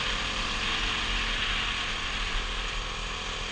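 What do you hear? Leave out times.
Motorcycle engine running on the move, its pitch rising and falling as the revs change, with a steady rush of wind on the bike-mounted camera's microphone.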